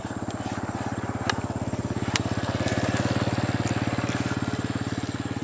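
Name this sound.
engine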